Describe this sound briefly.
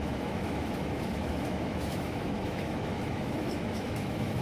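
Cabin running noise of a London Overground Class 378 Electrostar electric multiple unit in motion: a steady low rumble of the wheels on the track, with occasional light clicks.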